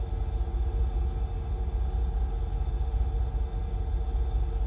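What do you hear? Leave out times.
Steady low rumble of ship's machinery with a constant hum of several tones above it, unchanging throughout.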